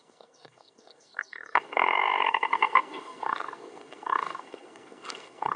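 Rock ptarmigan calling: a loud, dry, croaking rattle about one and a half seconds in, followed by three shorter croaks. Before it, a fast run of short high chirps.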